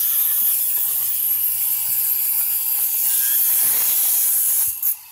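Angle grinder cutting a groove into a stucco wall, down to the brown coat. A loud, steady, hissing grind that starts abruptly and stops about five seconds in.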